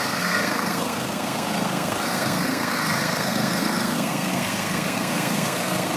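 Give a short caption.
ADAC Eurocopter EC135 rescue helicopter's turbines and rotor running up on the ground and lifting off.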